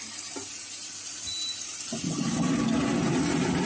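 Water poured from a saucepan into a steel kadai of frying potato-paneer masala, a steady splashing rush. It grows louder and fuller about halfway through as the water pools in the pan.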